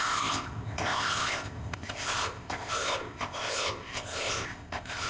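Flat metal file drawn in long strokes along the side of a steel chainsaw bar's rail, a little over one stroke a second. The file is planing the worn 32-inch bar flat, taking off the rolled-over edge metal where the rails have spread.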